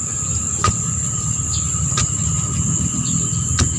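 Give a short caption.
Steady high buzz of an insect chorus.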